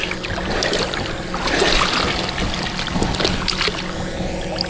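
Shallow river water splashing and sloshing around a wader's legs and a large white sturgeon as the fish is held and let go, with scattered small splashes.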